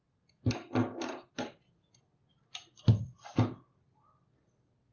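A ruler and paper handled on a desk: a run of short rustles and clicks, then two firmer knocks a little past the middle as the ruler is laid on the sheet.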